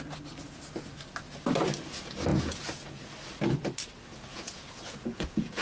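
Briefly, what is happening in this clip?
Handling noise: a few soft knocks and rustles as hands move a paper card, a box and a leather knife sheath on a cloth-covered table.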